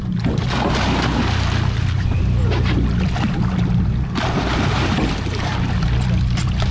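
Boat engine idling steadily under loud splashing and sloshing water as a gaffed yellowfin tuna thrashes against the hull, in two spells of splashing with a short lull between them.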